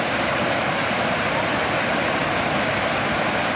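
Creek water rushing steadily over rocks and small cascades.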